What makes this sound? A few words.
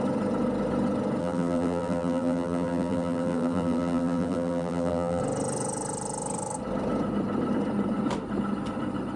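milling machine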